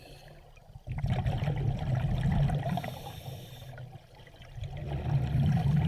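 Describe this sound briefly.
Scuba diver breathing through a regulator underwater: a hiss on each breath in.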